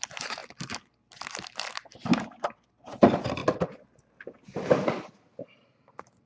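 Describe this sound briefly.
A trading-card hobby box of 2014 Panini Certified football being torn open and its foil card packs crinkled and ripped open. The crackling and tearing come in irregular bursts.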